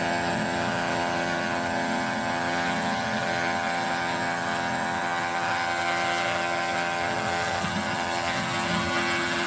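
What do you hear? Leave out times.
Gasoline engine of a hybrid gas-electric pentacopter running at a steady speed in flight: a loud, even drone at an unchanging pitch.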